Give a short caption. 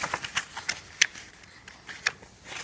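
Paper rustling as the pages of a paperback children's book are turned and handled.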